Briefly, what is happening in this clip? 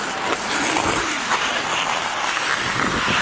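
Ice hockey skate blades scraping and carving on the ice.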